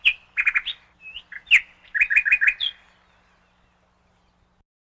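A small bird chirping: short high chirps and quick runs of about four notes, stopping about three seconds in.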